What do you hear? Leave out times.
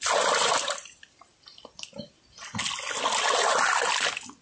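Wet mud being scooped and pressed by hand onto a low mud wall in shallow pond water. It squelches and splashes in a string of short bursts with quiet gaps between them.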